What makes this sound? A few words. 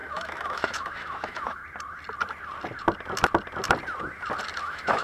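airsoft gun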